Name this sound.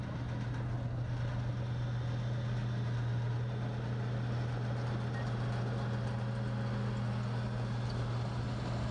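bulldozer engine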